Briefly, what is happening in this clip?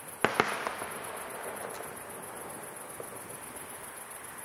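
Fireworks display.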